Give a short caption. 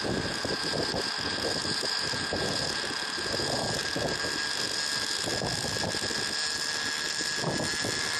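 Radio-controlled Raptor model helicopter's nitro glow engine and rotors running, spooling up.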